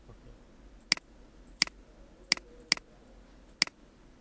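Computer mouse clicking five times at an uneven pace, each a short, sharp click.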